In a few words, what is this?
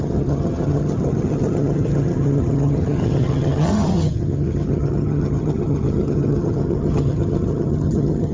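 motorcycle engine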